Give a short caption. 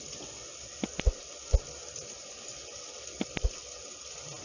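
Masala sizzling in oil in an aluminium pot, with a spoon stirring it and clicking and scraping against the pot.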